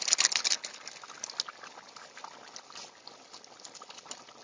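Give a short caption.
Chicken curry boiling hard in a large open pan over a wood fire.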